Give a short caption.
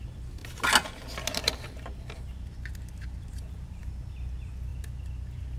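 Workbench handling noises over a steady low hum.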